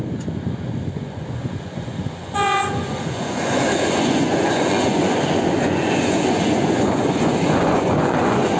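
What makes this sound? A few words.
electric train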